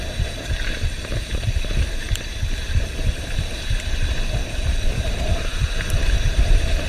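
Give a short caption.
Wind buffeting the camera microphone over the rumble and rattle of a mountain bike descending a dirt trail at speed, with a few sharp knocks from bumps.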